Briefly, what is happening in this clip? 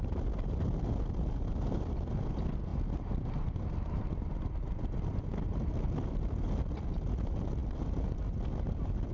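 Wind buffeting the microphone of an open-top car driven hard on a racing circuit.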